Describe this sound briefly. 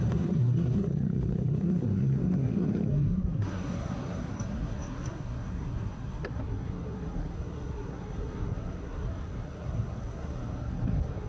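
Street traffic and a steady rush of wind and road noise heard from a moving bicycle.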